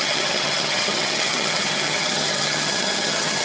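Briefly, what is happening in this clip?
Mitsubishi F-2's single General Electric F110 turbofan running steadily on the ground: a loud, constant jet whine with several high steady tones over dense noise, not changing in pitch or level.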